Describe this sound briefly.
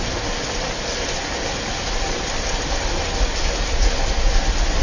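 Heavy rain falling steadily.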